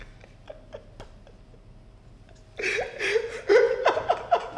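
Two people laughing. There are faint stifled giggles at first, then loud bursts of open laughter about three seconds in.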